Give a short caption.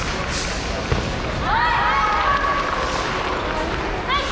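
A wooden wushu staff striking and slapping the carpeted competition floor, and a performer's feet stamping and landing, in repeated sharp impacts.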